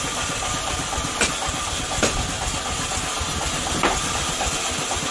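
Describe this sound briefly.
Sawmill engine running steadily at idle.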